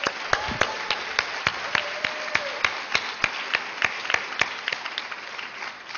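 Audience applauding, with loud close hand claps about three a second from the speaker clapping along at the podium microphone. The close claps stop about four and a half seconds in and the applause dies away near the end.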